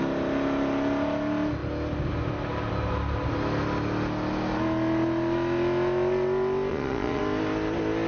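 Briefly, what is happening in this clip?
Ford GT40's V8 heard from inside the cockpit at racing speed. Its pitch climbs steadily under full throttle in long pulls.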